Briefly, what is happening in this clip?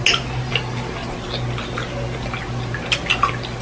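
Close-miked wet eating sounds: chewing and lip-smacking on saucy lobster tail meat and noodles. The sound is an irregular scatter of short clicks and smacks over a steady low hum.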